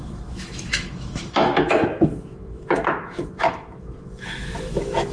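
Metal parts knocking and clanking as a new engine motor mount is handled and worked into its seat under the car: several sharp knocks spread out, with a short metallic ring near the end.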